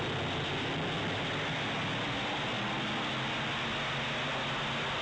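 Several dirt-track Thunder Car stock cars racing around the oval, their engines blending into one loud, steady din.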